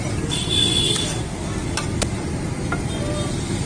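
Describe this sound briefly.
Steady street traffic rumble, with a few sharp clinks of a steel ladle scooping vegetable curry from a steel pot.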